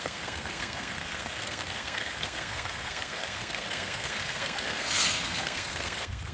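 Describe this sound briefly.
Wet mud being pressed and smoothed by a gloved hand over stone, a steady hissing, squelching scrape.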